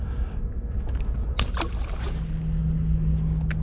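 Fishing rod and reel being cast: a few sharp clicks over a steady low rumble. A steady low hum starts about halfway through.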